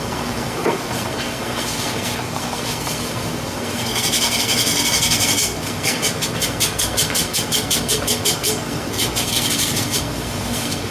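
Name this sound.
scrubbing pad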